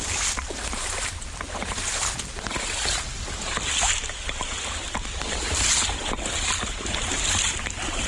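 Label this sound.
footsteps in water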